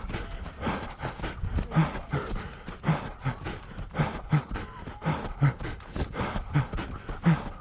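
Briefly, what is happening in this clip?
Hard, rhythmic panting breaths with running footfalls from a runner going hard on a trail.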